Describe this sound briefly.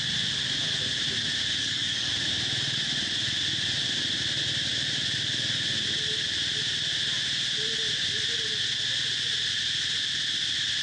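A steady, unbroken insect chorus, a high drone that does not change, with a faint low murmur and a few faint short chirps beneath it.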